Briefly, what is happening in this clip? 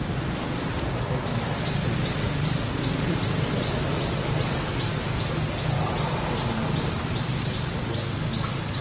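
Outdoor ambience.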